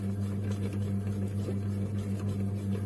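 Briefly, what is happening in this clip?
LG HB-152CE bread maker kneading dough.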